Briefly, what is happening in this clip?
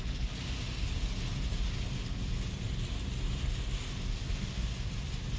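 Heavy rain beating steadily on a Fiat Uno's roof and windshield, heard from inside the moving car over a constant low rumble of engine and tyres on the wet road.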